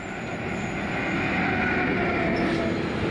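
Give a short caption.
A freight train of covered sliding-wall wagons passes close by at speed.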